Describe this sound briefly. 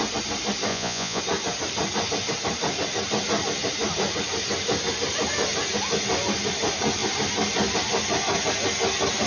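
Narrow-gauge steam tank locomotive No. 190 arriving with its train: a steady steam hiss with rhythmic exhaust chuffs that grow louder as it draws near.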